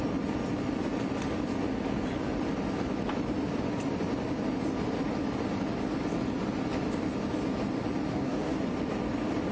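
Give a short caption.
Jet airliner cabin noise heard at a window seat beside the engine: the steady, loud rush of the jet engines and airflow, with a low hum and a faint steady whine above it.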